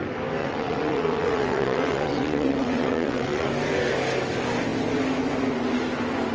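A field of 360 sprint cars' V8 engines racing around a dirt oval. Several engine notes rise and fall as the cars go through the turns, with no single car standing out.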